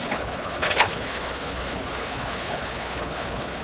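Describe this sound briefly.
Caterpillar tracked excavator's diesel engine running steadily while digging, with a steady whine over the low rumble.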